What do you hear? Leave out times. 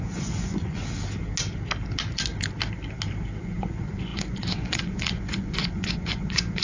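Small clicks, scratches and rustles of fingers working cotton wick into the coils of a rebuildable tank atomizer's deck.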